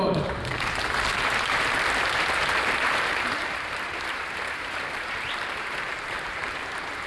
moers, moers festival, tent atmo and announcement
inside the festival circus tent at the 39th moers festival - audience atmosphere and an announcement
soundmap nrw - topographic field recordings and social ambiences
Moers, Germany, 4 June 2010